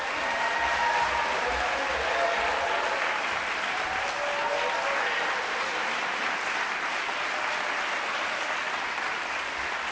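Audience applauding in a concert hall, starting suddenly and then holding steady.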